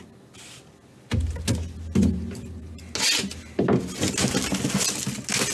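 Hands handling trading cards and packaging on a tabletop: rubbing and shuffling with a string of light clicks and taps. These begin after about a second of near silence.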